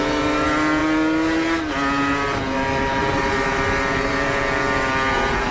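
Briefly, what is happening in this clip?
Kawasaki Ninja motorcycle with an Aitech aftermarket exhaust accelerating hard through the gears under full throttle.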